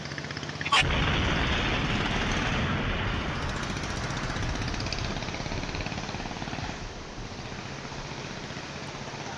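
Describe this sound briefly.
Waterfall in heavy flood: a dense, steady rushing noise with a deep rumble.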